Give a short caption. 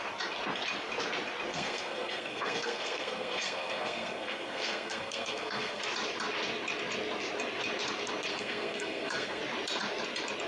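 Model trains running on the layout's track.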